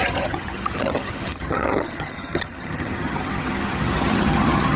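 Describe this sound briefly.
Metal skimmer ladle stirring a curry in a cooking pot.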